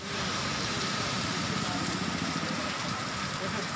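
Moderate rain falling steadily on a road and open ground, a continuous even hiss.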